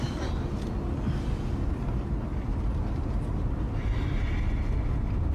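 Steady road and engine rumble of a moving car heard from inside the cabin, with a faint higher hiss joining about four seconds in.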